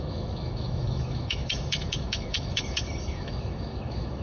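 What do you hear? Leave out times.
Swamp ambience: scattered faint bird chirps over a steady high hum and a low rumble.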